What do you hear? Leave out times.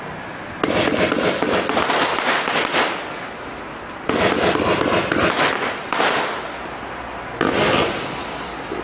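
A 30-shot, 20 mm firework cake (NICO Paris) firing in volleys.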